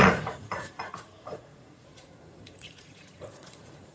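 A hand mixing water into rice flour and fried gram flour in a ceramic bowl for murukku dough. A sudden sharp sound right at the start dies away quickly, followed by a few faint strokes of the hand in the damp flour.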